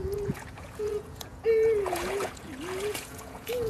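A voice humming a short, wavering tune in several broken phrases, with water splashing about halfway through.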